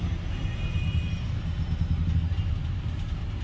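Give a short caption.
Heavy truck's diesel engine running at low revs, heard from inside the cab: a steady low rumble as the truck creeps through heavy traffic.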